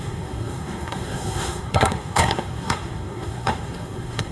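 A Bosch track saw being handled and set onto its aluminium guide rail, with the motor off: four sharp clicks and knocks in the second half.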